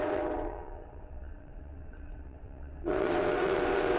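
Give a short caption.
Norfolk Southern GE CW44-9 lead locomotive's multi-note air horn sounding a short blast.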